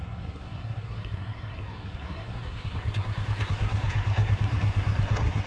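Motorcycle engine running at low revs with an even, pulsing beat, growing louder from about two seconds in.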